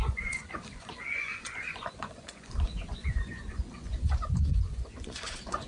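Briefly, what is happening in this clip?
Chickens clucking.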